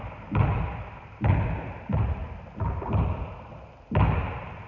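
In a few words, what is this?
basketball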